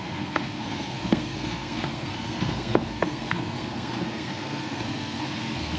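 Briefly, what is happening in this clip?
Bitter melon rings and onions sizzling in hot oil in a frying pan, stirred with a spatula that scrapes and knocks against the pan at irregular moments.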